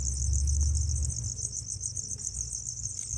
Sound effects > Animals
Insects - House Cricket; Many Crickets Chirping, Close Perspective
The sound of a few boxfuls of crickets were recorded at Dennis Sports Shop, where the crickets are sold as fishing bait just outside Toombs Central, GA.